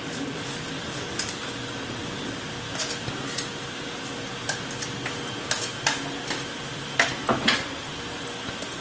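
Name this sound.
putty knife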